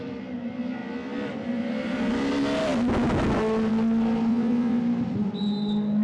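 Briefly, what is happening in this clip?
Rally car engines at high revs as cars pass one after another on a special stage.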